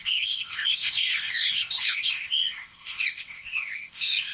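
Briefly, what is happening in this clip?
A dense chorus of many birds chirping continuously, a rapid overlapping mass of short, high calls.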